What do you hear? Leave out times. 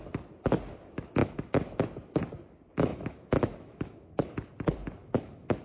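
A Pyrocentury "Gold Blauer Himmel" consumer fireworks compound firing rapid volleys of shots and bursting shells in several salvos.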